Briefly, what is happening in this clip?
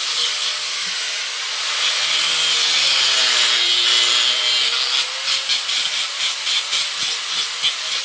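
Angle grinder with a cutting disc cutting through the protruding ends of steel bolts: a loud, harsh grinding with the motor's whine dipping under load, and stretches of rapid stuttering contact as the disc bites.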